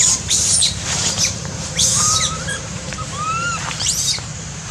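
Baby long-tailed macaques calling, a run of about six short calls: high thin screeches mixed with short arching coos. These are the cries of infants separated from their mothers.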